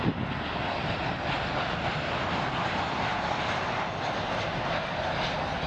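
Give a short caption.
Jet engines of Boeing 737 airliners landing and rolling out: a continuous rushing noise.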